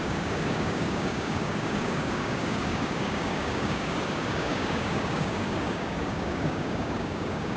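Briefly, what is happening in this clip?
Ocean surf washing up a sandy beach.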